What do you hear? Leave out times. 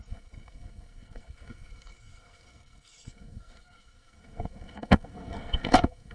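Wind rumbling on the microphone over choppy river water.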